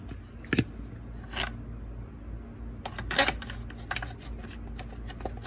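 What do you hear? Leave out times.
Scattered light clicks and knocks as the air cleaner cover of a cut-off saw is handled and seated on the saw.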